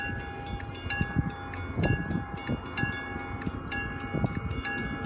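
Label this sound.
train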